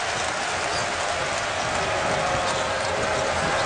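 Arena crowd cheering steadily, the home crowd reacting to a South Carolina basket in a college basketball game.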